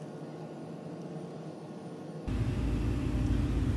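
Steady outdoor background noise, a hiss with no distinct knocks or clinks. About two and a half seconds in it turns abruptly louder and fuller, with more low rumble.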